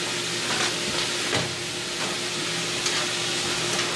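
Onion and green pepper sizzling in oil and Worcestershire sauce in a cast-iron skillet, steady throughout, with a few light clicks as they are stirred.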